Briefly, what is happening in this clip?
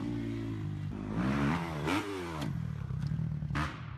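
Dirt bike engines revving up and down as they are ridden, the pitch rising and falling with the throttle.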